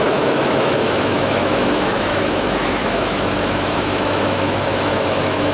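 Steady mechanical drone of the Maokong Gondola's station machinery and haul rope running over the sheaves, with a faint hum and a constant high hiss throughout.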